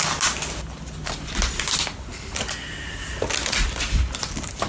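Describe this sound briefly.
Sports card pack wrapper crinkling and tearing as it is worked open by hand: irregular crackles and rips.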